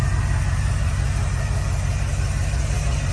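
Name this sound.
truck engine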